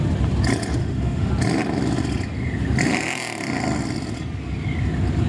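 Mercedes CLS 63 AMG's V8 running loud at the pitlane and being revved in blips, with a longer rev about three seconds in.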